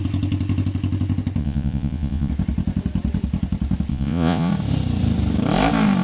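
Suzuki GS500's air-cooled parallel-twin engine idling through an SC Project aftermarket muffler, with a steady pulsing note. Near the end come two quick throttle blips, each rising and falling in pitch.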